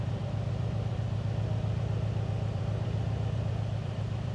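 Mercedes-AMG C63 Estate's 4.0-litre twin-turbo V8 idling steadily through its quad exhaust, a low even note.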